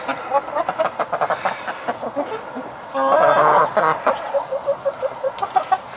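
A flock of chickens clucking in quick short notes, with one louder, longer call about three seconds in.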